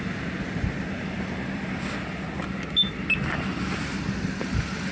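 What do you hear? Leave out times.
Road traffic at a signalled intersection.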